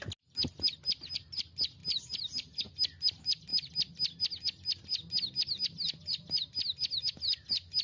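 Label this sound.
prinia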